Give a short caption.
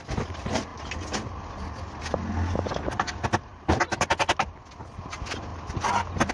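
Claw hammer nailing a timber board, in quick runs of sharp blows.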